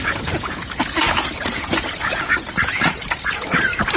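Ducks giving short, repeated quacking calls while paddling in a small water-filled pool, with a single sharp knock about a second in.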